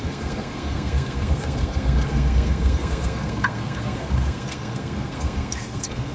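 Car driving on a wet road, heard from inside the cabin: a low rumble of engine and tyres that swells around two to three seconds in, with a few faint ticks.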